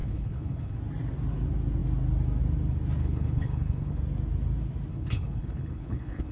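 A vehicle engine running steadily nearby, a low rumble with a hum in it. A single sharp metal clink, a spoon against a plate, comes about five seconds in. The rumble cuts off shortly before the end.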